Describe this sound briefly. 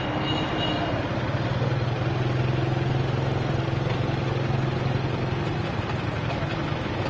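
Motorbike engine running at low speed, with street traffic noise around it; a steady low hum throughout.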